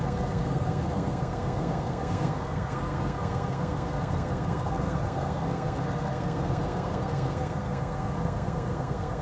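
Steady low machine hum, with a faint short tick about two seconds in.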